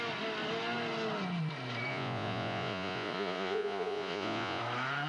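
Rally car engine at competition revs as the car drives a stage. The revs drop about one and a half seconds in as the driver lifts, hold low for a while, then climb steeply near the end as it accelerates hard.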